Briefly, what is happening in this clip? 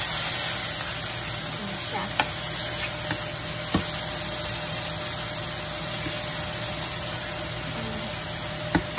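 Ground beef sizzling in a nonstick frying pan as it is stirred and broken up with a spatula.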